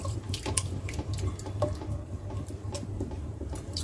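Silicone spatula stirring a thick, wet masala and yogurt mixture in a stainless steel pot: irregular soft wet squelches and light clicks, over a steady low hum.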